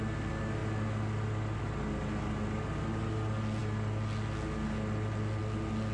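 Scag Tiger Cat zero-turn mower's engine running steadily with its 61-inch cutting deck engaged, mowing grass.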